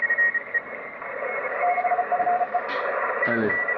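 Morse code (CW) signals received on a Yaesu FT-991 transceiver on the 15-metre band, over steady band hiss. A high-pitched keyed tone is heard at the start and again near the end, and a lower-pitched keyed tone comes in for about a second around the middle.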